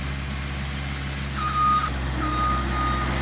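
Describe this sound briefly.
Bobcat S175 skid-steer loader's diesel engine running hard, its revs rising and falling as the machine works itself through soft, loose dirt where it seemed stuck.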